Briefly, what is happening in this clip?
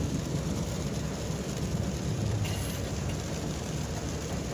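Rain on a moving car and road noise heard from inside the cabin: a steady, even rush with a deep low hum underneath.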